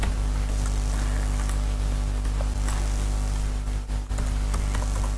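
Steady low electrical hum with a few faint clicks from a computer keyboard.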